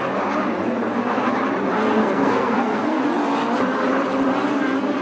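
Engines of wingless open-wheel race cars racing on a dirt oval, several running at once, their pitch rising and falling as they lift and accelerate through the turns.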